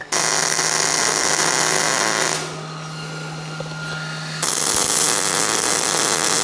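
Wire-feed (MIG) welder arc crackling in two welds of about two seconds each, separated by a short pause, as end caps are welded onto steel square tube. A steady low hum carries on under and between the welds.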